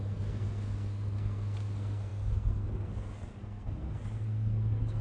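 A fishing boat's engine running with a steady low hum, under wind noise on the microphone and the wash of the sea. The hum grows stronger about four and a half seconds in.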